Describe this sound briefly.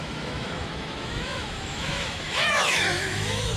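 FPV racing quadcopter's brushless motors whining, the pitch sliding up and down with the throttle as it flies around and past several times.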